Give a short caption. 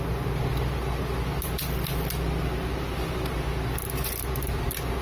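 Agfa Super Silette-L vintage 35 mm camera's mechanism clicking as its controls are worked by hand: about a dozen sharp mechanical clicks, singly and in small groups.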